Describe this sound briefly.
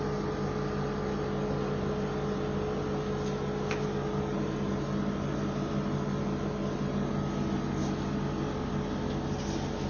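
Steady low mechanical hum with a fixed tone running through it.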